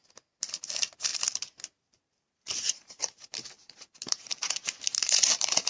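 A foil trading-card pack wrapper crinkling and tearing as it is opened by hand: a short run of sharp crackles early, then continuous crinkling from about halfway that grows louder near the end.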